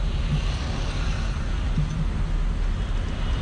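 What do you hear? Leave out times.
Mitsubishi Lancer Box (A172) heard from inside the cabin while driving: a steady low engine and road rumble, with the hiss of other traffic swelling and fading several times.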